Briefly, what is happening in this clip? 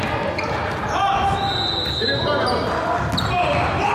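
A basketball bouncing on a hardwood gym floor during play, with scattered shouts and voices of players and spectators echoing in the large hall.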